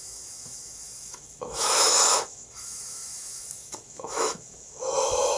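A person breathing hard after a hit from a vape cartridge pen: a long breathy exhale of vapour about two seconds in, then a short puff and another long breath near the end.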